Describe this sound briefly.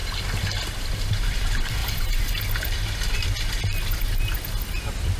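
Shallow stream water splashing and sloshing as a hooked trout is landed by hand, with a few sharp clicks and knocks of handling.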